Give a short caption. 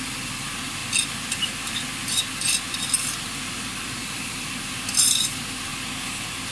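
Gas stove burner giving a steady low rush under a pot of thick soup at a simmer, with scattered soft pops and clicks.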